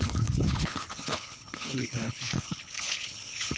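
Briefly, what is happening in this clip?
Footsteps on a gravel path.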